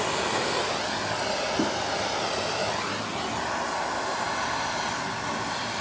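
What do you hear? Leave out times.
Hand-held gas blowtorch on a screw-on canister.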